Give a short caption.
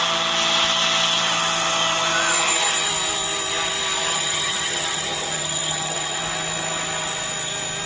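Microheli S300C micro RC helicopter with a 2627 4200 kV motor and three-blade head spooling up from rest.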